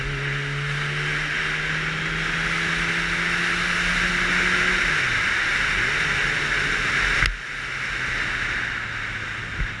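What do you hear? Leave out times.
600 cc motorcycle engine, heard from a helmet camera: it runs steadily at low speed.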